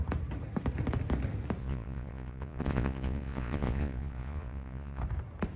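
Fireworks display: a rapid string of sharp bangs and crackles from aerial shells over a continuous low rumble, with a dense cluster of reports about halfway through.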